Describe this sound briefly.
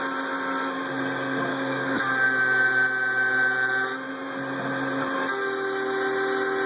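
Spindle of a Tormach 770 head turning a 3/16-inch three-flute carbide endmill at about 8,000 RPM, side-milling 2024-T351 aluminium: a steady whistling cutting tone.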